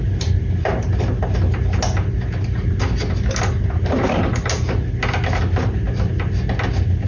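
Small hand screwdriver turning a screw that fastens a grounding wire and washer to a sheet-metal bracket: scattered small metallic clicks and scrapes, with one louder knock about four seconds in, over a steady low hum.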